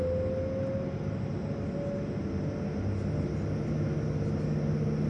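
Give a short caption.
Interior of a Class 180 diesel multiple unit under way: the underfloor diesel engines and transmission run with a constant rumble of wheels on rail.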